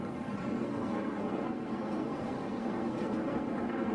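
Steady rush of wind on the microphone and road noise from a moving road bike.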